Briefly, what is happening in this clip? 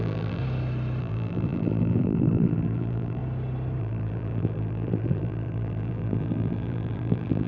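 ATV (four-wheeler) engine running at a steady speed while riding, a constant low drone.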